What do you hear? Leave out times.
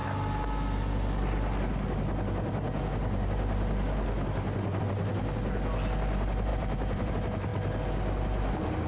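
Helicopter heard from inside its open-door cabin.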